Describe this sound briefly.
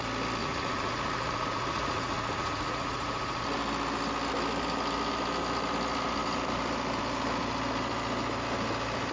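Diesel engine of a crawler dozer running steadily as it pushes and levels dirt with its blade.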